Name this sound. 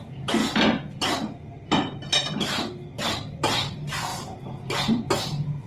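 spatula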